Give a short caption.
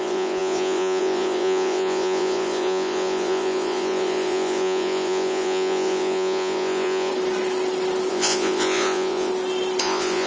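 Spinach frying in a pan, with a wooden spoon knocking and scraping against the pan as it is stirred.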